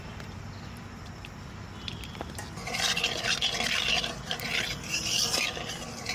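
Metal spatula scraping around the inside of a metal karahi (wok), spreading melted ghee over the pan for frying. The rasping strokes start about two and a half seconds in and keep going in a run of uneven scrapes.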